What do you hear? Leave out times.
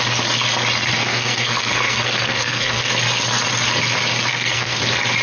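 Chicken pieces deep-frying in hot oil in a wok: a steady crackling sizzle of bubbling oil.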